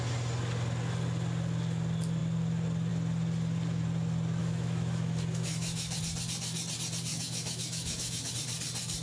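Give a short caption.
A guitar nut being rubbed back and forth on sandpaper to shave down its sides.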